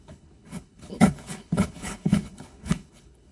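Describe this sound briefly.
A pointed blade cutting and scraping along the packing-tape seam of a cardboard box: a series of about six sharp, irregular rasping strokes with fainter scraping between them.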